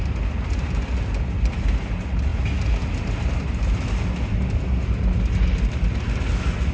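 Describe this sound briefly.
Steady low rumble of a ferry under way, heard on board.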